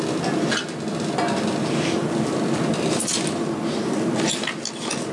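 Steady room hum with a few sharp knocks and clinks from baking utensils on a stainless-steel worktable: a metal mixing bowl of flour and a wooden rolling pin being handled while pie dough is worked. The clicks are scattered, with a small cluster about four and a half seconds in.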